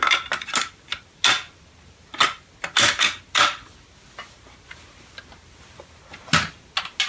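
Benelli Nova pump shotgun being reassembled: its barrel is slid onto the magazine tube and seated against the receiver, and the front of the gun is then closed up, giving a string of sharp metal and plastic clicks and clacks. The loudest clacks come about a second in, twice around two and a half to three and a half seconds in, and again near the end, among smaller clicks.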